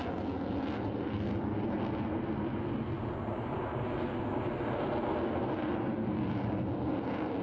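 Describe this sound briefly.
Fighter jet flying a display pass.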